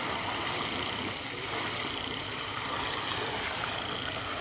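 Steady rushing and splashing of a fountain's many water jets falling back into its basin.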